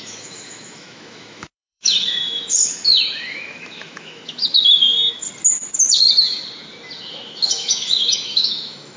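Songbirds singing and chirping outdoors, quick varied high phrases that overlap; the sound cuts out for a moment about one and a half seconds in.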